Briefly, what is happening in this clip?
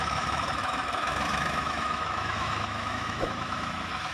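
A farm tractor's diesel engine running steadily while the tractor hauls a loaded trolley through deep mud.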